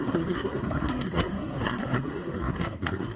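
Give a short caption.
Kayak hull pushing through thin skim ice: a continuous crunching, crackling and scraping of breaking ice, with a few brief lulls.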